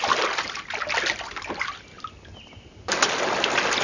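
River otters splashing in lake water as they wrestle and dive, in short irregular splashes, followed by a brief lull. About three seconds in, a small mountain stream rushing over rocks cuts in abruptly with a steady sound.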